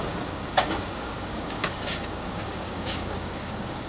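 Steady low rumble of a moving passenger train heard from inside the car, with a few short sharp clicks or squeaks, the loudest about a second in.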